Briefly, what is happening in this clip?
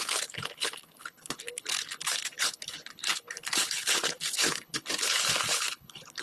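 Foil wrappers of Panini Prizm basketball card packs being torn open and crinkled by hand: a run of rips and rustles broken by short pauses.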